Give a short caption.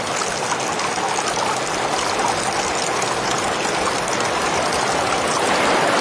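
Water of a small waterfall pouring and rushing over rocks in a steady, even stream.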